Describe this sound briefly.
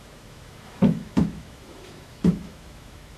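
Birdseed-filled beanbag juggling balls set down one after another on a cloth-covered table.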